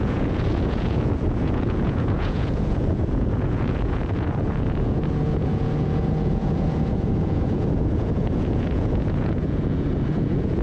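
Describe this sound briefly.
Wind rushing over the microphone on a Kawasaki Ninja ZX-10R at highway speed, with the bike's inline-four engine running steadily underneath.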